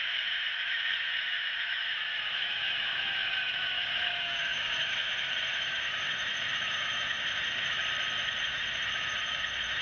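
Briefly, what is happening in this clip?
00 gauge model train's mechanical running noise: a steady hiss and whir.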